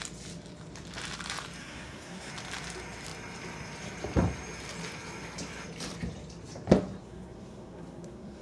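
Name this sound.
running water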